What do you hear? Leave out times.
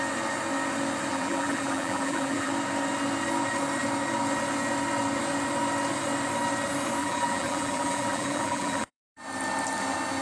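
Slow-rotation masticating juicer's electric motor running steadily as it presses vegetables and fruit: an even hum with several fixed tones.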